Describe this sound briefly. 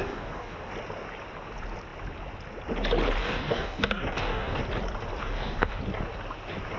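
Choppy sea water splashing and slapping around a 17-foot P&H Scorpio sea kayak as it is paddled and braced in rough water, with wind rumbling on the microphone. Irregular louder splashes.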